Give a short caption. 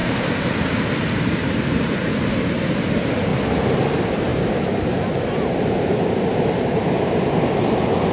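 Sea surf breaking on a beach, with the foam washing up and hissing across the shore in a steady rush.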